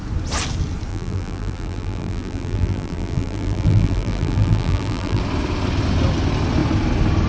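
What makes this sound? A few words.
golf cart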